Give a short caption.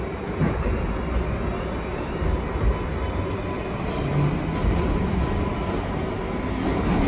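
Interior of an R142A New York subway car running between stations: the steady rumble of the train with a few short knocks from the wheels on the track.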